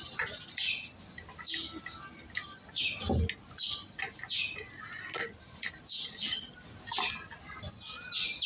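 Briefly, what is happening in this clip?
Small birds chirping busily, a steady run of short, high notes.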